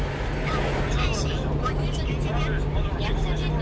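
Steady drone of a one-ton truck's engine and road noise heard inside the cab, with a voice talking underneath it at times.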